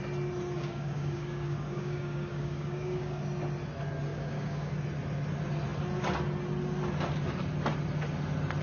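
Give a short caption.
Diesel engine of a tracked forestry machine running steadily as it works.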